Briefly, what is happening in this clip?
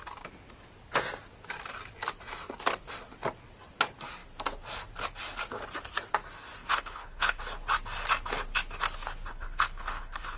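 Scissors cutting through a folded, several-layer paper sleeve pattern along the hem line: a faint, irregular run of short snips with paper rustling.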